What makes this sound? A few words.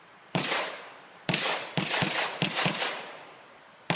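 gunshot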